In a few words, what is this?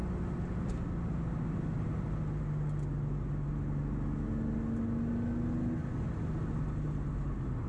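car engine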